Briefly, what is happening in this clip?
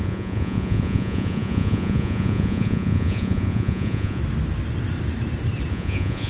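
Steady outdoor rumble of road traffic and wind.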